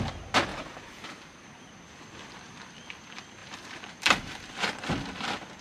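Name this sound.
knocking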